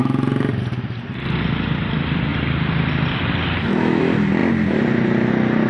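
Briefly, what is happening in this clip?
Motorcycles and other road traffic passing close by, engines running steadily.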